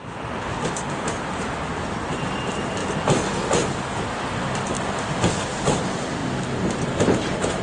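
East German-built three-car HÉV suburban electric multiple unit rolling past close by over the points. Its wheels clack irregularly over the rail joints and switches above a steady low running rumble and hum.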